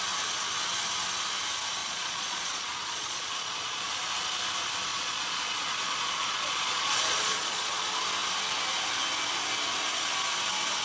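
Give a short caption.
Sawmill band saw running and cutting a pine cant into thin planks, a steady hiss and mechanical rattle of blade and carriage.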